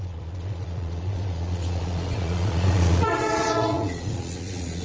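Canadian National diesel freight locomotives running past, their engine rumble growing louder as they approach. About three seconds in, one short horn blast of several tones sounds, dropping slightly in pitch as the lead unit goes by.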